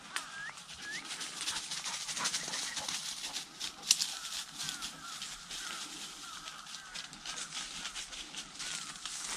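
Footsteps and dry Japanese silver grass and twigs crackling and rustling against the body while walking through dense dead cover, with a sharper snap about four seconds in. A few faint high chirps sound near the start and in the middle.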